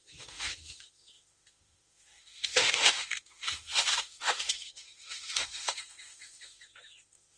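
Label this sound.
plastic sack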